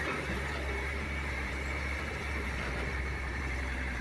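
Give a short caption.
Kobelco SK200 hydraulic excavator's diesel engine running steadily under working load while it digs and swings.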